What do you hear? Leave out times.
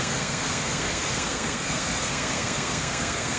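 Whitewater river rapid rushing over and between boulders: a loud, steady rush of churning water.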